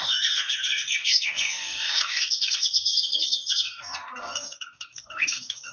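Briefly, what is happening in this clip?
A mixed flock of caged aviary birds, among them Java sparrows, cockatiels and a myna, chirping and squawking all at once.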